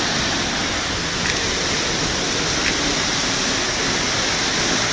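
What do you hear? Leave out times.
Rushing water of a cascading forest stream, a steady even rush.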